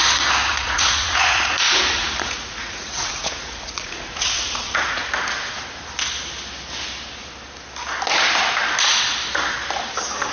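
Table tennis balls clicking off paddles and the table in quick, irregular pops, each with a short echo in a large gymnasium. The clicks come thicker in the last few seconds as a rally gets going.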